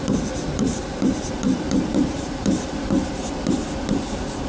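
Hand-writing on a classroom board: a run of short taps and scrapes, about four a second, as a phrase is written stroke by stroke.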